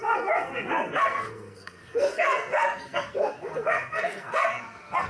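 A pack of street dogs barking together, many short barks overlapping, with a brief lull about one and a half seconds in.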